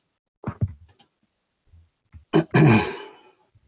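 A person's sigh about two and a half seconds in: a short voiced breath that trails off into a breathy exhale. A few faint clicks come before it, against near quiet.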